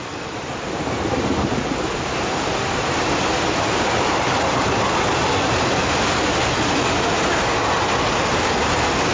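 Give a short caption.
Express train's coaches passing at speed right alongside on wet track: a steady rush of wheels and air mixed with heavy rain.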